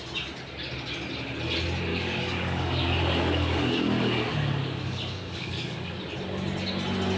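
Eurasian tree sparrows chirping, over the low hum of a motor vehicle engine that swells about midway and again near the end and is the loudest sound.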